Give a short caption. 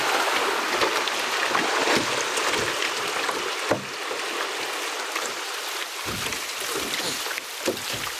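Rushing white water of a shallow rapid, heard from a canoe running through it, with scattered knocks from the canoe and paddle.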